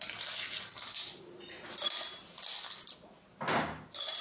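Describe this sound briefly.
A steel spoon scraping and clinking against a plate and glasses, with crushed ice rattling as it is spooned into two glasses: many short, irregular clinks and scrapes.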